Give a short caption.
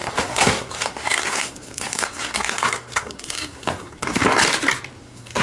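Panini Chronicles football card box and its foil-wrapped packs being torn open by hand: irregular crinkling and tearing of wrapper and cardboard, with several sharp rips.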